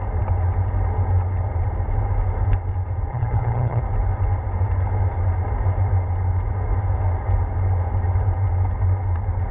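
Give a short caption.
Steady low wind rumble on a handlebar-mounted GoPro's microphone, with road noise from a bicycle rolling on wet pavement. A few short knocks from bumps are scattered through it.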